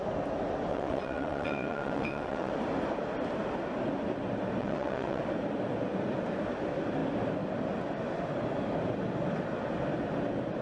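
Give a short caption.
Jerusalem Light Rail Alstom Citadis trams running past on the track: a steady rolling rumble from the wheels and running gear that grows slightly louder as they come close.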